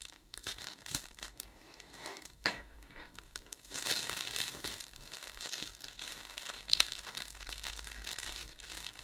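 Thin plastic bag crinkling and rustling as it is handled and its cut end pulled open, with scattered sharp crackles; the loudest crackle comes about seven seconds in.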